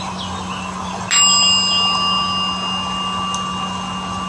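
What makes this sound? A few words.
bell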